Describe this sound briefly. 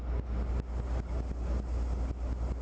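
DB class V60 diesel-hydraulic shunting locomotive's engine running under way with a steady low drone, heard from its outside walkway.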